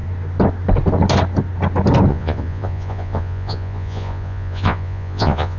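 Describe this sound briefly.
Irregular thuds and knocks of a ball being kicked and bounced on paving slabs, in two flurries, over a steady low hum.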